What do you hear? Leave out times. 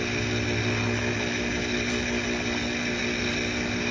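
Steady machine hum holding several constant tones, unchanging throughout.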